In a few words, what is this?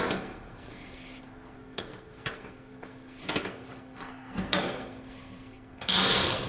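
metal knocking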